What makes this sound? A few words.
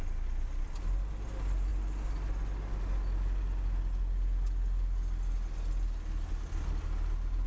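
truck engine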